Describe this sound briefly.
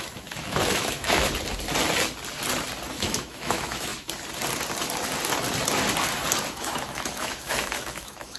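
Christmas wrapping paper being ripped off walls and crumpled.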